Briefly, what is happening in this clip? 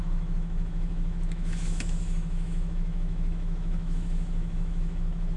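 MAN truck's diesel engine idling steadily, heard from inside the cab as a constant low hum.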